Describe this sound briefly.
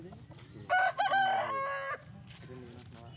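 Country rooster crowing.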